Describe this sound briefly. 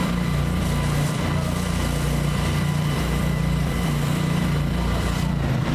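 Engine-driven pressure washer running steadily while its wand sprays a high-pressure jet of water onto concrete, the engine's steady drone under the hiss of the spray.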